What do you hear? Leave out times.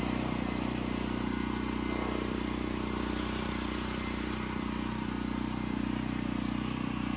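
Engine of a 10 kW Generac portable generator, converted to dual fuel, running steadily on Hythanol liquid fuel.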